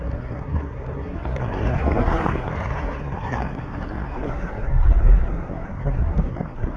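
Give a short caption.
Wind buffeting the microphone over small sea waves washing against rocks.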